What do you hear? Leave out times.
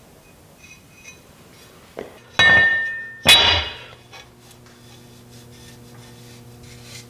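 Steel blade of a 1940s Sharp Cutter cleaver handled with a few light clicks and a knock.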